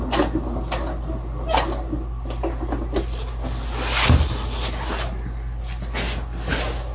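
Handling noise at a sewing machine: scattered light clicks and one sharper click with a low knock about four seconds in, over a steady low hum; the machine is not heard stitching.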